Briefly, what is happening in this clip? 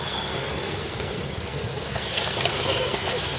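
Electric scale RC crawler trucks driving over grass, their motors and gears whining in wavering pitches over a steady low rumble, with distant voices.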